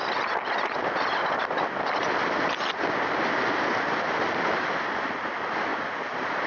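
Strong wind blowing across an open beach and driving sand along the surface, heard as a loud, steady rushing noise, with gusts now and then buffeting the microphone.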